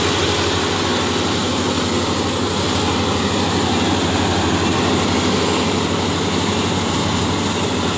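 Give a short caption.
Ajay tracked rice combine harvester running steadily while cutting and threshing standing rice: an even, unbroken engine and machinery drone.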